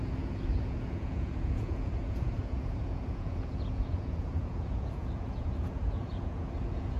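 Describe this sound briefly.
Outdoor park ambience: a steady low rumble of distant traffic.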